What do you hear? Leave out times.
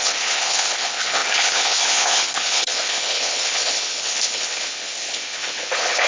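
Wood being cut with a hand saw.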